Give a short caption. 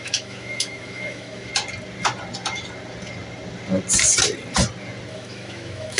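Polaroid SX-70 instant camera cycling.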